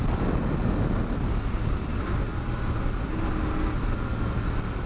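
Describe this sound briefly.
Royal Enfield Interceptor 650's 648 cc parallel-twin engine running at high speed under heavy wind rush on the microphone.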